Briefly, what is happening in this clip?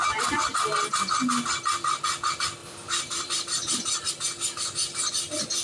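Engine valve being lapped into its seat in a cylinder head: a quiet, rapid, even gritty rasping as the valve is twisted back and forth.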